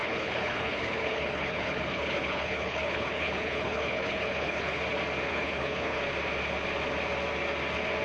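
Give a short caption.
Truck driving on a dirt road, heard from inside the cab: steady engine and road noise with a wavering mid-pitched whine.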